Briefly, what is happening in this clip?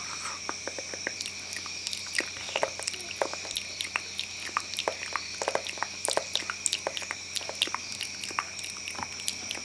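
Close-up ASMR mouth sounds.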